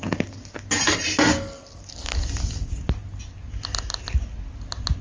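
Handling noises at a glass jug of anodizing solution: light clicks and clinks of the bolt, its wire and metal against the glass, with a louder rustling burst ending in a sharp knock about a second in.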